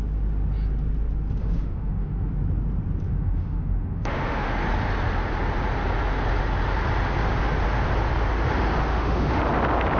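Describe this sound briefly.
A car driving along a winding road, heard from a camera on the bonnet: a steady low rumble of engine and tyres with wind rushing over the microphone.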